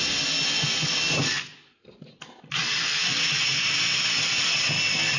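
Cordless DeWalt 20V drill boring through steel roofing panel, a steady high whine of the bit cutting metal. It runs, stops for about a second, then starts again and runs on.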